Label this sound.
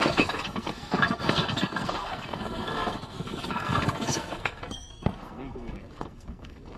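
sled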